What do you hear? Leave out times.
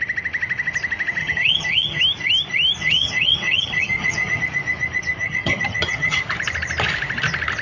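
Wet squelching and small knocks of hands rubbing pieces of snakehead fish with lime juice in a metal bowl. Behind it a bird's high trill keeps going, broken by runs of quick rising chirps.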